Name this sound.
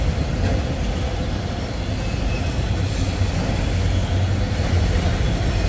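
train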